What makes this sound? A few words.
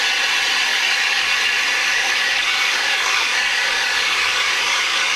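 steam locomotive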